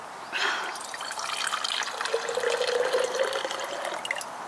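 Water running from the push-button spigot of a Stanley water jug into a clear cup. It starts about half a second in and stops shortly before the end, with a steady pitched tone for about a second midway as the cup fills.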